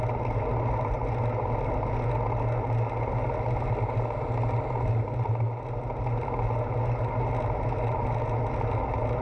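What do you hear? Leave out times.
Steady rumble of wind and road vibration picked up by a handlebar-mounted GoPro Hero 4 on a moving bicycle, riding over wet pavement.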